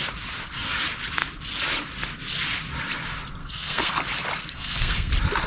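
Fly line being hand-retrieved, drawn in short pulls through the rod rings and fingers, giving a soft rhythmic swish about every half second to second. From about four and a half seconds in, breeze buffets the microphone with a low rumble.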